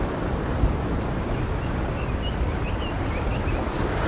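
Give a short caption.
Ocean surf.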